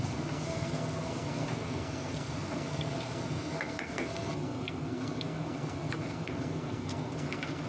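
Battered snacks deep-frying in hot oil: a steady bubbling hiss over a kitchen hum, with a few sharp clicks about halfway through.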